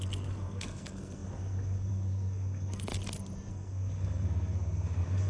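A steady low rumble, with a few light metallic clicks and jingles from a small inline spinner lure being handled in the fingers.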